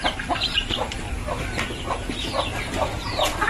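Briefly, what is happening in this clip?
A flock of brown hens clucking and calling, with a few louder squawks standing out now and then.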